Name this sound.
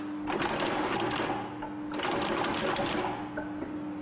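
sewing machine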